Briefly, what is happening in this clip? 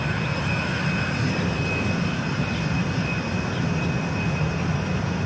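Tupolev Tu-134 twin-jet's Soloviev D-30 turbofans at low power as the airliner taxis: a steady high whine over a low rumble.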